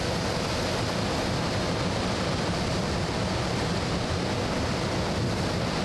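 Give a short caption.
Steady rush of airflow past a glider's canopy and through the cockpit in flight, with no engine.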